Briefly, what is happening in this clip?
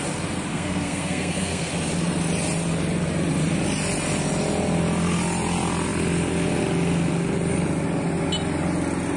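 Volvo FM12 truck's 12-litre straight-six diesel running steadily under heavy load, hauling a roughly 98-tonne transformer on a lowbed trailer.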